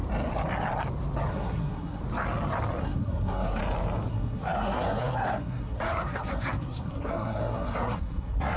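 A Shorty Bull growling through clenched jaws while hanging from and tugging a spring-pole rope toy. The growls come in a string of short, rough sounds, about one a second.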